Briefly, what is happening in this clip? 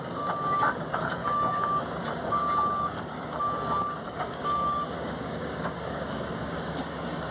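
Link-Belt 210 LX hydraulic excavator running.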